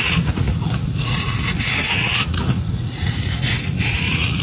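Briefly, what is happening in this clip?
Large steel shears cutting through a thick sheet of black rubber soling.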